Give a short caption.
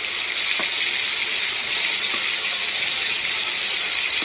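Seasoned chicken pieces frying in hot vegetable oil in a pan, sizzling steadily, with a few faint clicks.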